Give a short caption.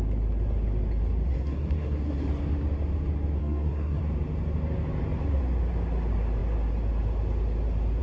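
Bus engine and road noise heard from inside the moving bus: a steady low rumble, the engine note changing pitch now and then.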